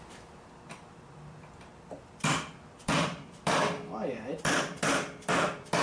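A mallet tapping a clip-on balance weight onto the rim of a car wheel: about seven sharp knocks, starting about two and a half seconds in and coming faster toward the end.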